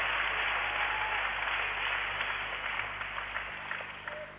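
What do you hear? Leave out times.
Arena crowd applauding.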